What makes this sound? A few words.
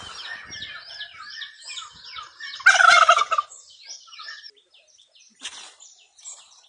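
turkey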